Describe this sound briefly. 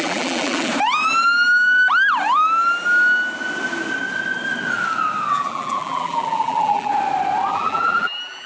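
Emergency vehicle sirens on responding fire apparatus. First a siren winds slowly down in a long falling tone.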